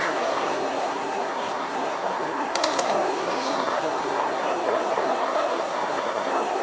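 Steady outdoor background noise with a thin, high, unbroken insect drone, and a few faint short bird calls: one at the start, a few sharp notes about two and a half seconds in and a brief sliding call just after.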